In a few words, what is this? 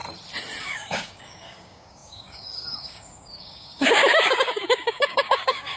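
dog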